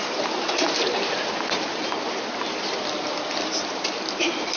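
Low murmur of a hushed tennis-arena crowd, broken by sharp knocks of a tennis ball on the hard court and racket: single knocks about a half and one and a half seconds in, and a quick double knock near the end.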